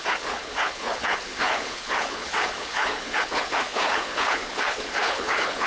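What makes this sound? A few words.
steam locomotive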